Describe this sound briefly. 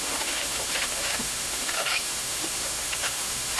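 Wood stove's metal reburn tube and insulation panel being worked loose by hand inside the firebox: faint, irregular light clicks and scrapes.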